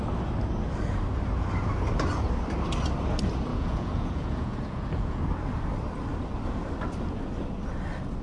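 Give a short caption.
Wind rushing over the microphone of a bicycle-mounted camera while riding, with a steady low rumble that swells and fades, over the noise of city traffic.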